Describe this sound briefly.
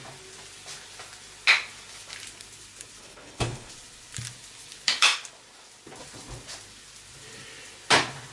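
Kitchen handling sounds.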